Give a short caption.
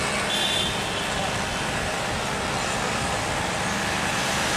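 A vehicle engine running steadily at idle amid street traffic noise, with a few short high-pitched tones now and then.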